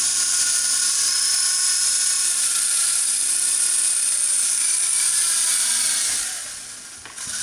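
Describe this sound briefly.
Shih Tzu puppy yapping in short, high-pitched barks at a small electric RC toy helicopter, whose rotor motor gives a steady high whine.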